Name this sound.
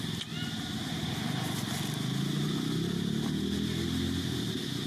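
engine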